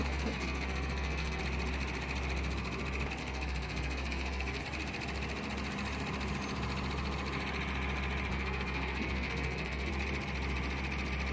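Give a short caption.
Doosan wheeled excavator's diesel engine running steadily as the machine works, a constant low drone.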